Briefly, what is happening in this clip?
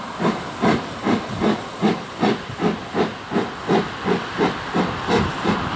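Steam tank locomotive pulling away with a train of coaches: a steady hiss of steam.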